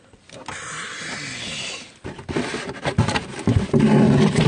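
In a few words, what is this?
toy motor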